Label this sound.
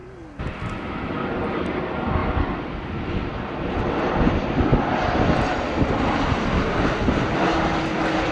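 jet engine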